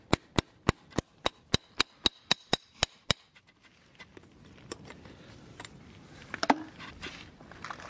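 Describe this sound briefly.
Farrier's hammer driving a horseshoe nail through a steel shoe into the hoof wall.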